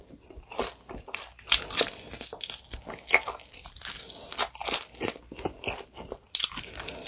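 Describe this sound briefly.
Close-miked biting and chewing of bone-in fried chicken coated in a thick spicy sauce: irregular crunches of the fried crust with wet, sticky mouth sounds.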